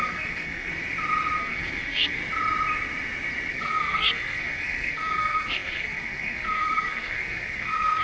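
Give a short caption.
Night-time nature ambience.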